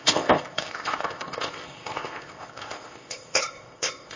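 Bowls and kitchen utensils knocking and clinking as they are handled on a work surface while dough ingredients are being measured out, with a ringing clink about three and a half seconds in.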